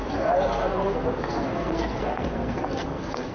Khoroo, Ulaanbaatar, Mongolei - steps
children's day 2013, microphone on street level of the peace avenue
Border Ulan Bator - Töv, Монгол улс, 1 June 2013